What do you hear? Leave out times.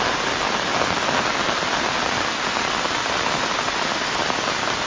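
Heavy rain falling steadily on open ground and standing water, a dense even hiss.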